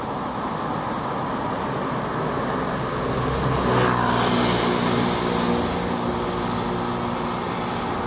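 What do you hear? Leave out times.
Street traffic: a steady wash of car engines and tyres on the road.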